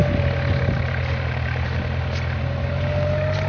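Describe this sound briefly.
Deutz-Fahr tractor's diesel engine running steadily under load while pulling a tine cultivator, with a wavering high whine above the engine note.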